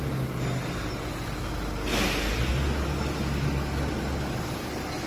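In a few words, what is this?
car engine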